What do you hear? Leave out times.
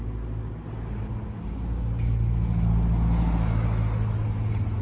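Road traffic.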